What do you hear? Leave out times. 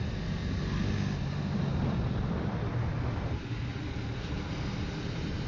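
Motorcycle engine under way, its pitch rising through the gears several times as it accelerates, over steady wind and road noise.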